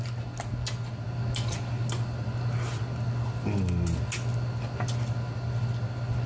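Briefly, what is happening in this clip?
Eating sounds from hot chicken wings: scattered wet mouth clicks and lip smacks as the wings are bitten and chewed.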